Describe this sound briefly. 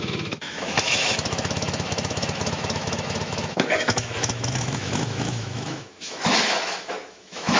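A quick succession of short clips of motorcycle engines starting and running, the sound changing abruptly at each cut.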